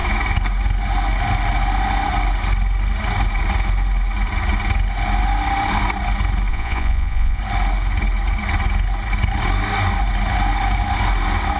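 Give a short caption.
The flat-twin boxer engine of a 2009 BMW R1200GS Adventure running steadily under load as the bike climbs a rough dirt trail, picked up by a camera mounted on the bike, with a heavy low rumble throughout.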